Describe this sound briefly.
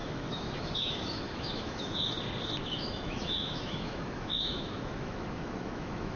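Wind rushing steadily through a grain field.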